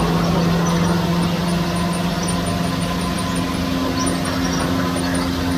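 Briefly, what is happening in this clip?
Wheat-cleaning sieve machine running with a steady hum, wheat grains rattling continuously over its vibrating perforated screen.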